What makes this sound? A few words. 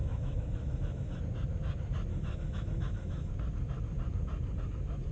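dog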